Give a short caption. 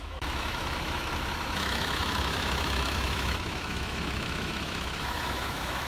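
Roll-off dumpster truck.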